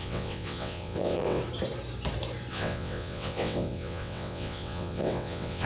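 Pestle mashing ripe avocados in a mixing bowl: irregular wet squishy strikes, with the pestle knocking against the bowl. The strikes are loudest a little after a second in and again near the end.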